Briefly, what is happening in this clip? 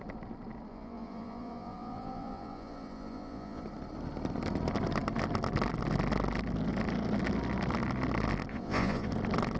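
Motorcycle engine running at idle.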